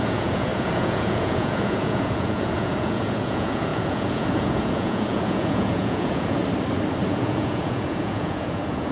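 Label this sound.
ambient noise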